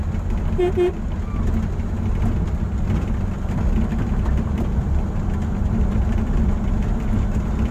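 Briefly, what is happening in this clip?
Car engine and tyre noise heard from inside the cabin while driving, a steady low drone.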